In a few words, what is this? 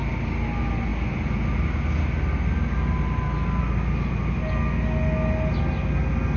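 fire truck siren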